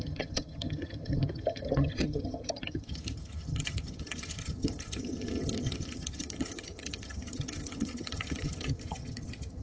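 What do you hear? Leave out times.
Muffled underwater sound picked up by a camera in its housing.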